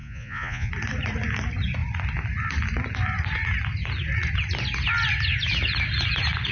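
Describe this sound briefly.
Chickens clucking and birds chirping, many short calls one after another.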